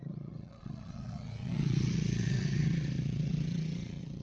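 Motor vehicle passing on the road, engine and tyre noise swelling to a peak about two seconds in and then fading.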